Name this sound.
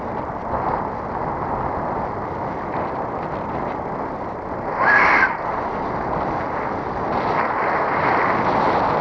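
wind noise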